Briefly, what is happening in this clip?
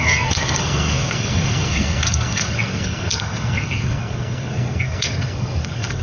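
Hoe scraping and knocking in grave soil, a scatter of short sharp clicks and scrapes over a steady low background rumble.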